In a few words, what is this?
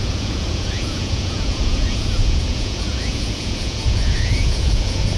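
cicadas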